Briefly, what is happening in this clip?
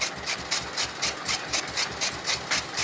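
A tractor engine running while a tractor-driven chaff cutter chops fodder.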